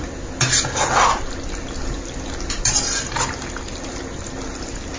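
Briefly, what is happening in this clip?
A metal slotted spoon stirring pasta coated in a creamy tomato sauce and melted kaşar cheese in a pan, quietly.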